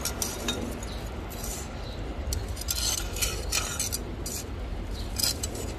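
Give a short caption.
Coarse, gritty potting mix of perlite, kanuma and fine masa grit scraping and trickling as a metal hand trowel scoops it into a terracotta pot around a geranium's roots: a string of short, irregular scratchy rattles.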